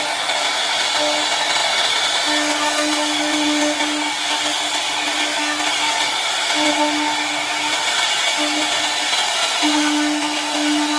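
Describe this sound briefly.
CNC router spindle running with a large profile cutter milling wood: a steady high-pitched machine whine over continuous cutting noise.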